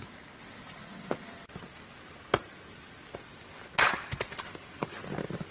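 Hatchet chopping a piece of firewood set upright on a wooden chopping stump. A lighter knock comes about two seconds in, then one loud sharp chop about three and a half seconds in that splits the wood, followed by a few small knocks and a short clatter as the split pieces fall.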